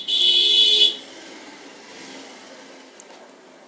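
A single horn-like toot lasting about a second, then faint room tone.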